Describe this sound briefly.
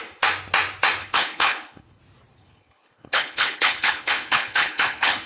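Hammer striking a steel punch held on a thin German silver sheet, chasing the pattern into the metal: sharp metallic taps, each with a short ring. About seven taps come in a run.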